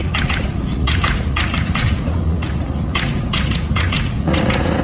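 Chalk writing on a chalkboard: a run of irregular short taps and scratchy strokes as words are chalked up.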